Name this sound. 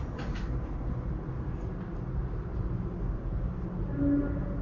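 clicks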